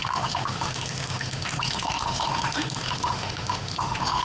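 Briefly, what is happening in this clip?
Coffee poured from a glass French press into a mug.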